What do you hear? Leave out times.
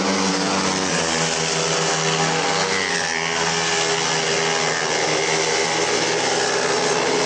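Speedway motorcycles racing on a dirt track. Their engines run hard without a break, the pitch rising and falling again and again as the riders open and close the throttle through the bends and straights.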